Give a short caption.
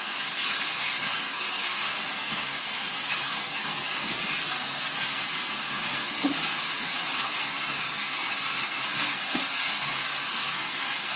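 Steady hiss of escaping steam from Western Maryland 734, a 2-8-0 steam locomotive standing on a turntable.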